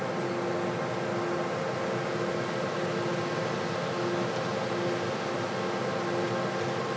Neringos Lighthouse, Lithuania - Lighthouse Window
Recordist: Saso Puckovski. Close to the lighthouse maintenance room window. Random tourists walking around. Recorded with ZOOM H2N Handy Recorder.
Nida, Lithuania, 1 August 2016